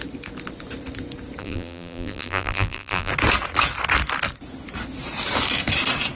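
Serrated bread knife sawing through a crusty bread roll: a dense crackling crunch of the crust, loudest about three and a half seconds in. A few light ticks come before it, and a softer crackle follows as the cut sandwich is pressed.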